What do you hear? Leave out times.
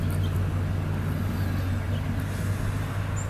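A steady low mechanical hum, like a motor or engine running.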